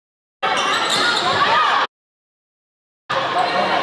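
Gym sound from a volleyball match: voices and the ball being played, in two edited snippets. Dead silence for about half a second, a burst of about a second and a half that cuts off sharply, a second of silence, then the sound comes back near the end.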